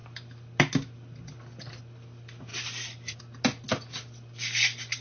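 Scattered clicks and knocks from plastic-framed lithium-ion battery modules and a bar clamp being handled, with two brief scraping rustles, over a faint steady hum.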